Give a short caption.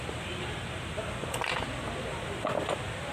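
Sharp metallic clinks and knocks of steel gears and parts being handled in the open transmission case of a Kubota B6001 tractor.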